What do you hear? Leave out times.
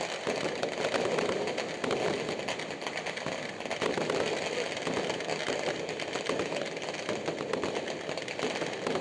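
Many firecrackers and fireworks going off at once, a dense, unbroken crackle of overlapping pops and bangs. Most of it comes from firecrackers set off on the ground rather than from aerial shells.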